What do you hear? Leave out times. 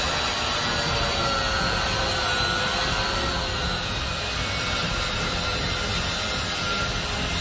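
Angle grinder with an abrasive cut-off wheel cutting through truck spring steel. It makes a steady, loud grinding hiss with a motor whine that wavers slightly as the wheel bites.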